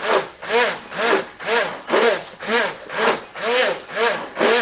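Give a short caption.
Hand-held immersion blender running in a liquid egg, milk and butter mix.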